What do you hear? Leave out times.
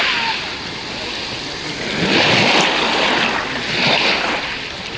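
Calm sea water lapping and splashing around people wading, with wind blowing on the microphone. The water noise comes in surges.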